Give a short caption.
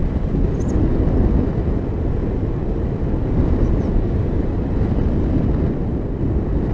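Airflow of a paraglider in flight buffeting the action camera's microphone: a loud, steady low rumble of wind noise.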